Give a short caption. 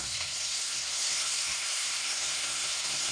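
Garlic-ginger paste frying and sizzling in hot oil in a stainless steel saucepan, stirred with a metal spoon that scrapes and knocks against the pan.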